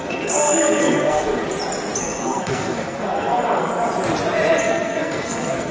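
Futsal played on an indoor hall court: sneakers squeaking on the floor again and again, one sharp thud of the ball about two and a half seconds in, and players' shouts, all echoing in the large hall.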